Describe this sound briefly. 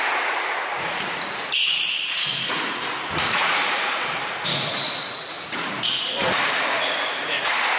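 Squash rally.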